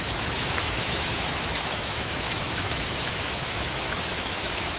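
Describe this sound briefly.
Heavy rain falling steadily onto a flooded garden path, drops striking the standing water in a continuous hiss.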